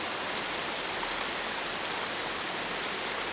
埔里鎮桃米溪, Puli Township - Stream sound
Stream sound, Bird sounds
Zoom H2n MS+XY
26 March, 07:13